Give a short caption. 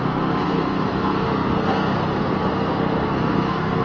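An engine running steadily at a constant speed, an even hum with no changes in pitch or level.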